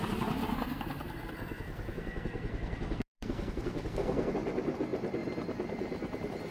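Helicopters in flight, their rotors thudding in a fast, steady rhythm. The sound cuts out completely for a split second about halfway through.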